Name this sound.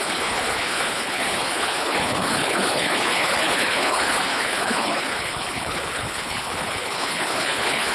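ocean waves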